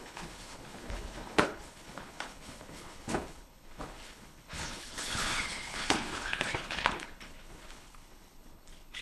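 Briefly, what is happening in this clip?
Movement noise without speech: scattered light knocks and thuds, footsteps and the rustle of clothing as a man moves about and sits down on a couch.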